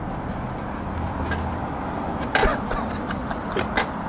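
Sport motorcycle engines idling with a steady low rumble, and a few sharp taps in the second half.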